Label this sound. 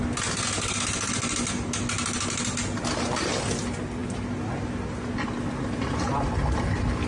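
calf puller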